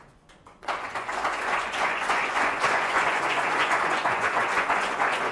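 Audience applauding, starting suddenly about half a second in and carrying on as dense, steady clapping.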